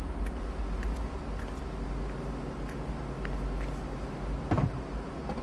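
A low, steady rumble with faint scattered ticks over it, and a brief louder burst about four and a half seconds in.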